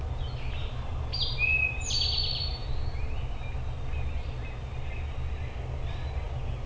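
Songbirds singing: high whistled phrases and a quick trill about one and a half seconds in, with fainter calls later, over a steady low rumble.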